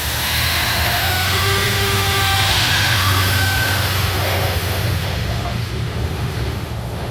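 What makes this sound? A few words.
RC helicopter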